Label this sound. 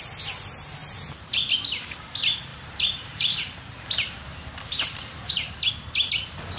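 bird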